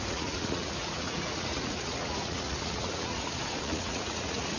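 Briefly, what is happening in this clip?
Splash-pad water jets spraying and splashing onto the wet pad, a steady rushing of water.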